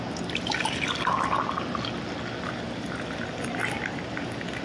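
Hot brewed coffee pouring from a glass coffee-maker carafe into a mug: a faint, steady stream, a little louder in the first couple of seconds.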